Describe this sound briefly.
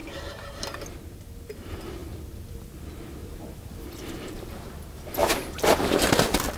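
Handling noise from a fishing rod and reel and rustling of winter clothing.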